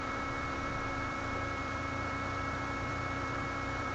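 A steady hum made of several fixed tones over a faint low rumble, which firms up about one and a half seconds in, with no change in pitch.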